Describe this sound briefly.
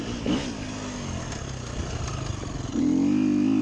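Dirt bike engine under hard riding, its pitch climbing and falling as the throttle is opened and rolled off through the gears: several long pulls.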